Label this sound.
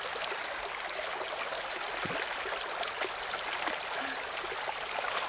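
stream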